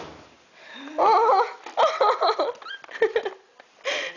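People giggling in short wavering bursts, about a second in and again around two seconds.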